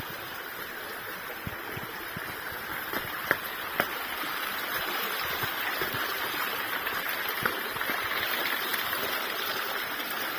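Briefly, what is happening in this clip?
A steady rushing noise that slowly grows louder, with scattered sharp taps of footsteps on rock.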